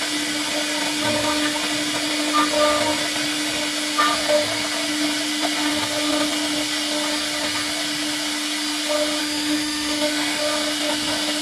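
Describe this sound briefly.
CNC router spindle running with a steady hum and hiss as its carving bit routes a pattern into khat wood, with scattered brief crackles from the cut.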